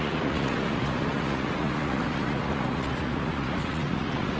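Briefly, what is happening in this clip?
Steady rush of water and wind from a boat moving on the water, with a faint low steady hum underneath.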